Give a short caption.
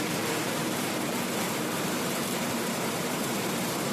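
Steady running noise of a coach heard from inside the driver's cabin at highway speed: engine drone mixed with tyre and road noise.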